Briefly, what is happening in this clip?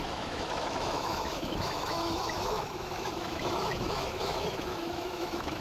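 Sur-Ron electric dirt bike being ridden: steady wind and road rush, with a faint motor whine that rises and falls in pitch as the bike speeds up and slows down.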